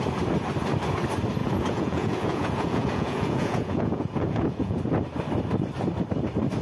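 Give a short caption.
Passenger train running along the track, heard from aboard.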